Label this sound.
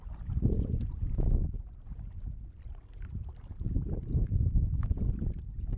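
wind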